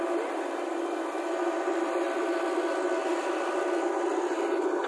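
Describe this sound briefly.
JCB 3DX backhoe loader's four-cylinder diesel engine running steadily under working load while the rear backhoe arm digs and dumps soil.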